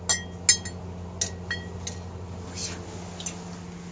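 Glassware clinking several times in short sharp strikes that ring briefly, most of them in the first two seconds, over a steady low electrical hum.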